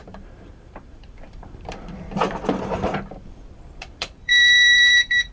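W Box 625VA UPS's internal buzzer sounding one steady high-pitched beep of about three-quarters of a second, followed by a couple of short blips, as the unit powers up after its drained battery was replaced. Before it there is a soft rustle of hands on the plastic case and a click of the power button.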